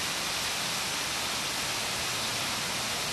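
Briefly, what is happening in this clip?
Waterfall cascading down a steep rock face: a steady, unbroken rushing of falling water, strongest in the hiss.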